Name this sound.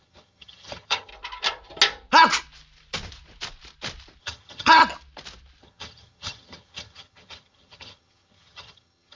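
man shouting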